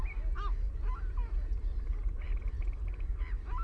Stone Cottages, Woodbridge, UK - Belpers Lagoon soundscape ... later evening ...
Belpers Lagoon soundscape ... RSPB Havergate Island ... fixed parabolic to minidisk ... birds calls from ... herring gull ... black-headed gull ... canada goose ... ringed plover ... avocet ... redshank ... oystercatcher ... shelduck ... background noise from shipping and planes ...